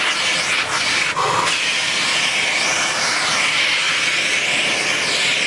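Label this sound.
vacuum cleaner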